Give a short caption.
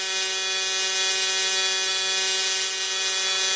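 AC TIG welding arc on thin aluminum diamond plate, run on a triangular wave at about 200 Hz.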